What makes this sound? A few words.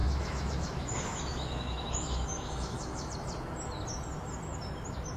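bird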